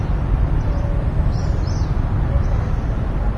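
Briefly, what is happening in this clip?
Small birds chirping in short, repeated high notes.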